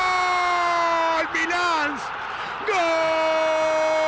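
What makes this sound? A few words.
commentator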